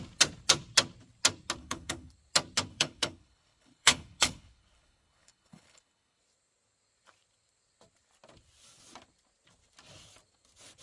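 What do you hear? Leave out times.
Repeated sharp knocks in quick runs of several strikes, with short pauses between the runs.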